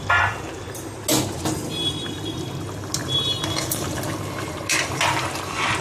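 A metal ladle stirs a hot, bubbling chicken and chickpea curry in a metal kadhai: wet slopping with a few sharp clinks of the ladle against the pan.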